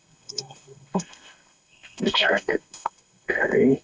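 A quiet pause with a few faint short clicks, a brief snatch of speech, and then a spoken 'okay'.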